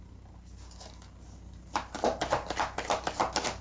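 Tarot cards being shuffled and handled, a quick run of sharp slaps and clicks starting about halfway through after a quiet first half.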